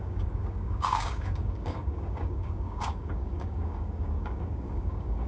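Crunching bites into a crisp white cracker (kerupuk): one loud crunch about half a second in, then two smaller crunches and faint crackles of chewing.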